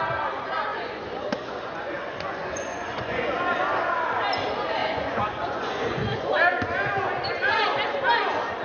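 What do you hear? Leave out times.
Basketball bouncing on a hardwood gym floor during a game, among scattered voices and shouts that echo through the large gym.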